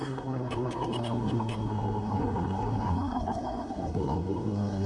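Motorcycle engines running steadily at low speed, a continuous low engine note with wind noise on the microphone.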